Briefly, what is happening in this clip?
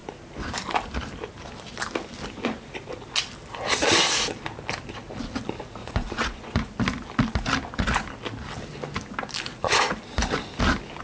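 A man chewing and biting into spicy chicken adobo and rice eaten by hand: steady wet chewing broken by several loud, sharp crunchy bites.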